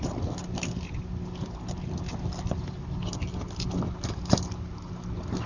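Several eastern box turtles biting, tearing and chewing at a dead brown rat: irregular small clicks, crunches and scrapes, with sharper cracks a little past four seconds in and again near the end.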